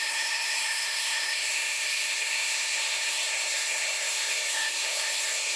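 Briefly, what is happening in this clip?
CNC router spindle cutting a carving into wood, a steady high-pitched running noise with a thin whistling tone that cuts in and out as the machine moves.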